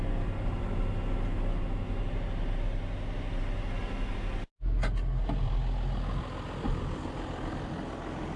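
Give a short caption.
Tractor engine running steadily under load while pulling a mower-conditioner through a heavy sorghum crop.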